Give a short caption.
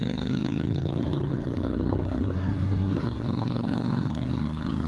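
Honda Valkyrie F6C's flat-six engine heard from the moving motorcycle, pulling up through the gears.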